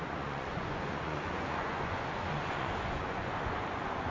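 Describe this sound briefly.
Jet engine noise from Spirit Airlines airliners on the runways, one landing and one taking off.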